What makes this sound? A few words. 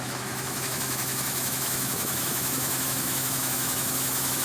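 combine harvester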